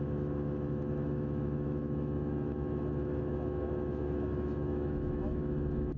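Airliner cabin noise in flight: a steady drone made of several even tones over a low rumble. It cuts off abruptly near the end, leaving a lower, rougher rumble.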